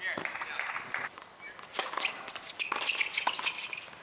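Tennis racket strings striking the ball in a doubles point: a sharp pop of the serve about two seconds in, followed within a second and a half by the return and a volley.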